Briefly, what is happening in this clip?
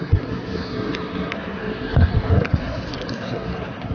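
Shallow sea water sloshing and splashing around people wading and working a fishing net. Three sudden low thumps come through.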